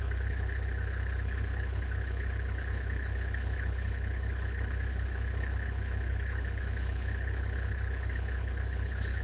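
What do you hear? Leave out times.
Vehicle engine idling steadily, a low drone that does not change in pitch or pace.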